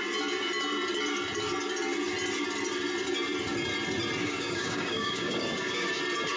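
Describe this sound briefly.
Many large cowbells worn on the belts of kurent carnival costumes clanging continuously as a group of kurenti walk along, a dense, unbroken ringing of overlapping bell tones.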